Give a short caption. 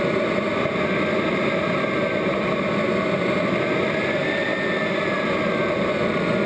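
Radio-controlled model Rafale jet's power unit running steadily, heard through a camera mounted on the model.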